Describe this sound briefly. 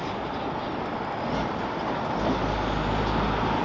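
Heavy road traffic passing, with the steady rumble of truck engines and tyres.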